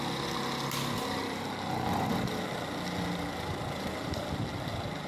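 Homemade single-phase BLDC motor with a toroidal magnet rotor running steadily with a motor hum, with one sharp click about half a second in.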